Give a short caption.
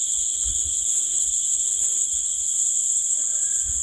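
Forest insects droning steadily, a constant high-pitched chorus with several pitch bands held without a break.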